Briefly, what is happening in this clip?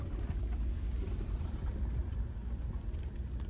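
Toyota LandCruiser 78 Series Troopcarrier driving, a steady low rumble of engine and road noise with scattered brief ticks.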